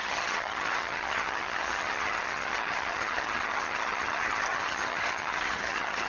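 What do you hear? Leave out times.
Concert audience applauding at the close of an organ piece.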